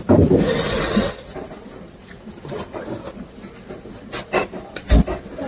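Close-up chewing and mouth sounds of a man eating, with scattered small clicks. A breathy rush about half a second in and a single thud near the end.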